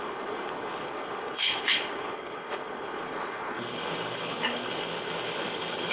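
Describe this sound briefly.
Garlic sizzling in hot oil in a pan.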